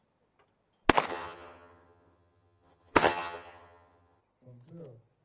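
Two shotgun shots about two seconds apart, fired at a pair of clay targets, each shot followed by a fading echo. A short, faint voice sounds near the end.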